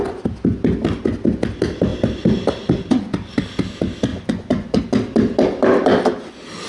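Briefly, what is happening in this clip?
Runs of quick knocks and thumps from carpet-stretching tools working berber carpet on a stair: a knee kicker bumped forward to stretch the carpet and a stair tool tucking it into the back of the step.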